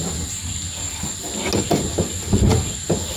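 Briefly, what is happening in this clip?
Insects at dusk keeping up a steady high-pitched drone.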